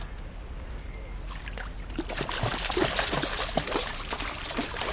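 A hooked lake trout thrashing and splashing at the surface of the water near the shore. It starts about two seconds in as a run of quick, sharp splashes.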